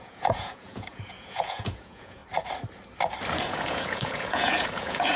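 Knife chopping on a cutting board: about ten short, sharp knocks at an uneven pace.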